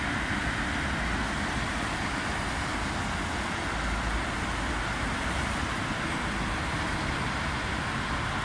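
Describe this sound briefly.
Steady road traffic noise from cars and trucks on a multi-lane road, an even hum of tyres and engines with no single vehicle standing out.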